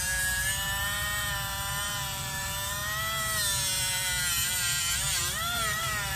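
Handheld rotary tool spinning a polishing pad against a small metal trigger part: a steady high whine whose pitch wavers and dips in the last second or so as the pad is pressed into the part.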